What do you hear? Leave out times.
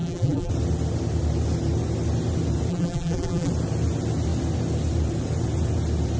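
Steady rushing air and motor hum of a paint booth's ventilation fans, running at a constant level with no breaks.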